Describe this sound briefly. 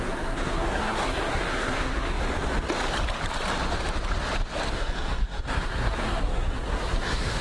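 Shallow sea surf washing and breaking around the shore, a steady rushing noise with wind buffeting the microphone.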